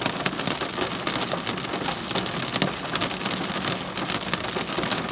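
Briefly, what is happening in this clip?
Rain falling on a car's roof and windshield, heard from inside the car: a steady, dense patter of many small drop impacts.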